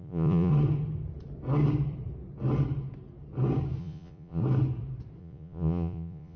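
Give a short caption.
Male lion roaring.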